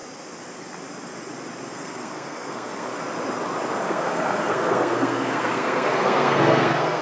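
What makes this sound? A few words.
engine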